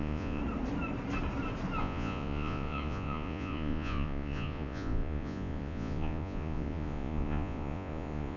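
City street traffic at an intersection: a steady low rumble of car engines and tyres on slushy road, with regular footstep crunches on icy pavement. About half a second in, a rapid run of short, high chirping notes lasts for roughly three seconds.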